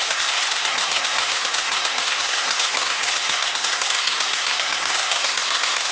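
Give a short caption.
Rotary spark gap Tesla coil running: a steady, rapid crackle of sparks, so fast that the cracks merge into one harsh buzz.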